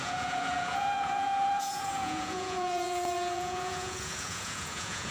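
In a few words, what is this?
train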